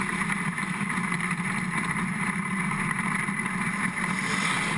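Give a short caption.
Dirt-track race car engine running steadily at speed, heard loud from on board the car.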